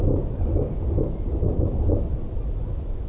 Chapel Fields, Helperthorpe, Malton, UK - distant firework display ...
distant firework display ... with slightly closer tawny owl calling ... xlr SASS on tripod to Zoom F6 ... all sorts of background noise ...